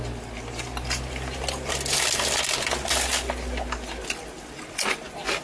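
Paper sandwich wrapper crinkling and rustling in the hand while a man chews, over a low hum that fades out about four seconds in.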